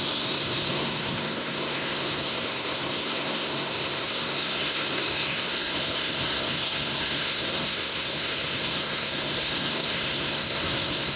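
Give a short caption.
Bell 429 helicopter's twin turboshaft engines running on the ground at idle with the main rotor turning: a steady, loud, high-pitched turbine whine with hiss.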